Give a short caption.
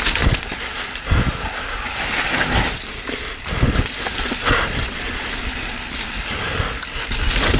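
Mountain bike riding down a rough dirt trail: tyres rolling over dirt and roots with the bike rattling, and several hard irregular knocks as it hits bumps, over a rumble of wind on the microphone.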